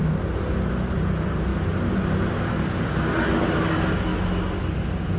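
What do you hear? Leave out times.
Air pump pressurising a PCP airgun regulator for a pressure test.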